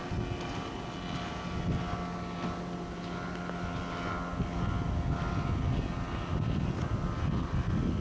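A steady engine hum holding one pitch. About four and a half seconds in it gives way to wind gusting on the microphone.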